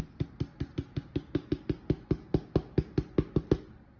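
Crumpled ball of aluminium foil dabbed quickly against a foam board, a steady run of sharp taps at about four and a half a second, pressing a concrete texture into the foam.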